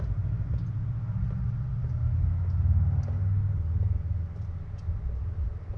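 Mercedes OM617 five-cylinder diesel engine running, a steady low clattering rumble that swells a little in the middle, with no exhaust system fitted.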